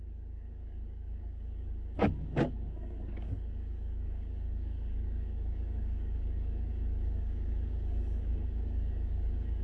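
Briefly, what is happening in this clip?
Steady low rumble of a car standing at an intersection, heard from inside the cabin.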